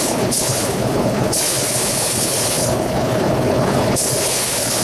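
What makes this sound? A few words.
spray gun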